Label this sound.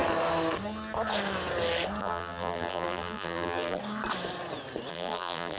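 stick blender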